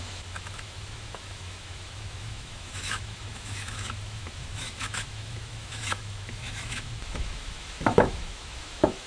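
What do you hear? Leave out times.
Hammer striking wood: a few scattered blows.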